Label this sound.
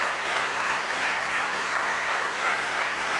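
applause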